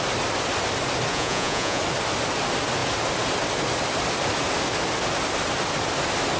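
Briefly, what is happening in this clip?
A mountain stream pouring down a rocky cascade as white water, a steady, unbroken rush of water.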